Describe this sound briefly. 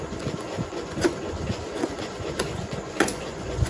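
Packing tape on a cardboard parcel being slit and scraped open with a small hand tool, with scattered sharp clicks and low thumps and rubbing as the box is turned and handled.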